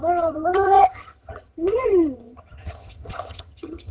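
A small child's wordless voice: wavering vocal sounds in the first second, then one cry that rises and falls in pitch about two seconds in.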